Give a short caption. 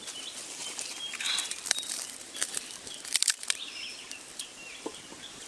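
Open wood fire crackling, with irregular sharp pops and snaps. Small birds chirp in short runs of notes in the background.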